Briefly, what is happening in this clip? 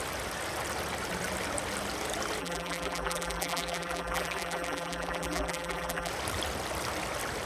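Water flowing steadily: an even, unbroken rush of running water.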